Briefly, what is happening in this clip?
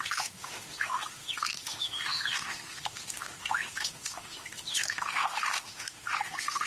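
Water being handled by hand.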